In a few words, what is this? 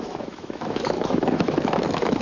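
horse hooves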